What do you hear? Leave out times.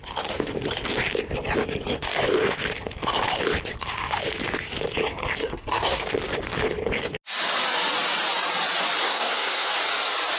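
Close-miked eating sounds: loud, dense crunchy bites and chewing of coated fried food.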